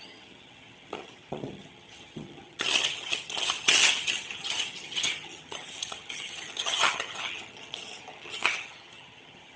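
Plastic film and cardboard packaging being handled: crinkling and rustling in irregular bursts that stop about eight and a half seconds in.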